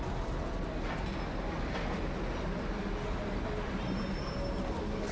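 Steady city street ambience: a continuous low rumble of road traffic under a general wash of street noise, with no single event standing out.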